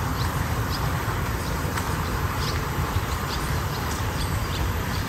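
Footsteps of a person walking at a steady pace, heard as light clicks about twice a second over a steady low rumble.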